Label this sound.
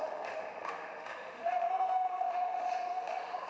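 softball bat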